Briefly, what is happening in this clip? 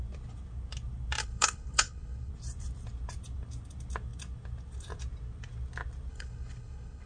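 Light, scattered clicks and scrapes of a tool picking and scraping old battery adhesive and foam out of a MacBook Pro's case.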